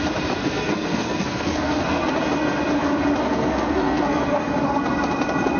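A freight train's last hopper cars and a trailing Union Pacific diesel locomotive roll past, their wheels clattering over the rails at a road crossing. The train noise thins out near the end. Under it the crossing's warning bell rings steadily.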